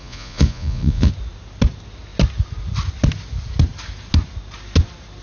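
Homemade wooden hand tamper, a post on a board foot, thudding down on wet sand about ten times at a steady pace of under two strikes a second, compacting the sand base of a paving-slab path.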